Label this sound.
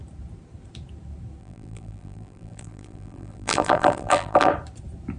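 crimping tool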